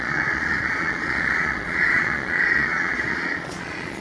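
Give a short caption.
Repeated cawing bird calls in overlapping bursts.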